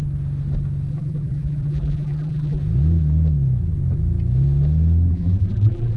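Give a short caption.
Nissan Skyline GT-R R32's twin-turbo straight-six engine, heard from inside the cabin, running at a steady pitch.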